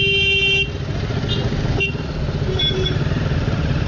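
Motorcycle engine running steadily at low speed, with a vehicle horn sounding for under a second just after the start and a short toot about two seconds in.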